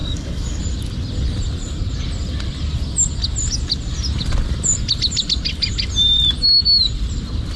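Small songbirds calling: a string of high, short chips, a fast run of notes about four and a half seconds in, and two short whistles near the end, which are the loudest part.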